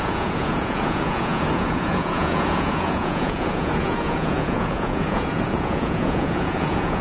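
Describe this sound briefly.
Wind buffeting the microphone on a moving motorcycle, over steady engine and road noise from following close behind a bus.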